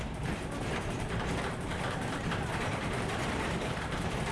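A moving bus heard from inside, a steady low engine drone under road and cabin noise.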